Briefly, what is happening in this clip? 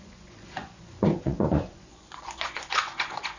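A spatula working a thick cocoa and condensed-milk chocolate mass in a glass baking dish: irregular strokes and knocks against the glass.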